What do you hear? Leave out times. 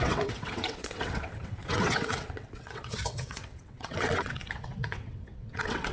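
Plastic zip-top freezer bag crinkling and rustling in irregular bursts as it is opened and handled, with frozen blueberries rattling into a stainless steel pot.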